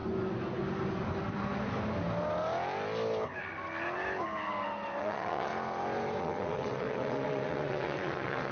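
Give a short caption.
High-performance supercar engine accelerating hard through the gears.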